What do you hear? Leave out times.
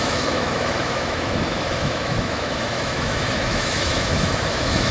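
Eurocopter EC135 police helicopter running on the ground with its main rotor turning: a steady turbine whine over the rotor's whooshing noise.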